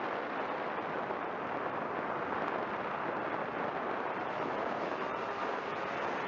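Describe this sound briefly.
Steady rush of wind over the onboard camera of an FPV Raptor radio-controlled plane in flight, mixed with its electric motor and propeller noise. A faint whine comes and goes.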